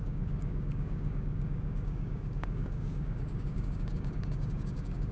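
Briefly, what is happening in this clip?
Steady low hum under faint, quick scratching and tapping of a white colored pencil shading on grey cereal-box cardboard.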